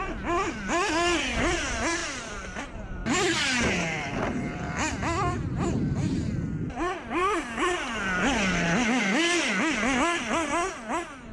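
Kyosho USA-1 RC monster truck's motor revving up and down over and over as it is driven hard across sand.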